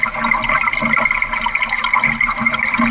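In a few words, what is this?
sailing dinghy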